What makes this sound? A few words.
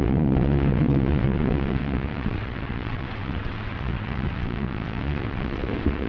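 thunder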